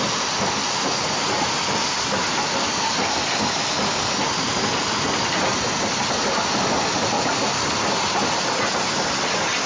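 Steam locomotive on the move, heard down by its driving wheels: a loud, steady hiss of steam mixed with the running noise of the wheels on the rails.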